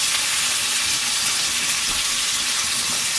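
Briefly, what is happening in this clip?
Venison heart sizzling as it fries in a cast-iron pan over an open fire.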